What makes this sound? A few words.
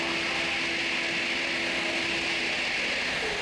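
saxophone ensemble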